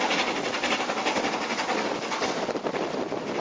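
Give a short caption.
Steam-hauled passenger train heard from an open carriage window, with a steady running rumble and wheels clicking over the rail joints.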